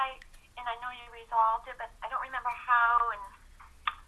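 A person talking over a conference-call line, the voice thin and phone-like.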